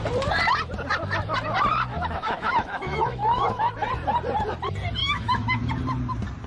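People laughing and snickering in short, choppy bursts.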